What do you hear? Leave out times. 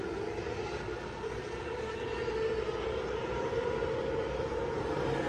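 A pack of 600cc micro sprint cars racing on a dirt oval, their high-revving motorcycle engines holding a steady, wavering pitch.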